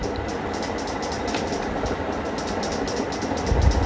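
Steady low background hum with a faint thin steady tone in it, and a soft low bump at the start and a louder low rumble near the end.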